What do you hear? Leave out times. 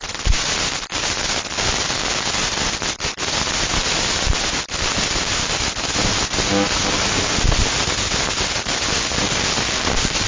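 Steady hiss with a few sharp clicks and pops, the surface noise of an old film soundtrack carrying no other sound.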